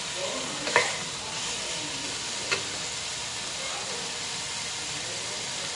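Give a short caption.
Chicken, broccoli and green beans stir-frying in a pot: a steady sizzle, with a wooden spatula knocking and scraping against the pot a dozen or so times at uneven intervals.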